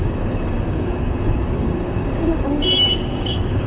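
Steady rumble of road traffic, with two short, high-pitched toots about three seconds in.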